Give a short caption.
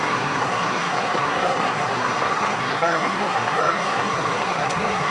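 Fire engine running at the scene.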